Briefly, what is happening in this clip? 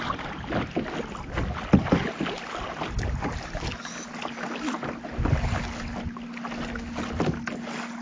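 Water splashing and lapping around a sea kayak, with scattered louder splashes and a faint steady hum underneath.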